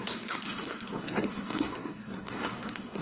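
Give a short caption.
Footsteps through dry leaf litter: irregular crunching and crackling of dead leaves and small twigs underfoot.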